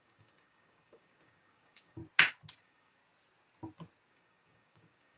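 Light taps and knocks from working with a paintbrush over a canvas on a tabletop in a quiet room: a few close taps about two seconds in, the sharpest and loudest just after, then two softer knocks near four seconds and a faint one near the end.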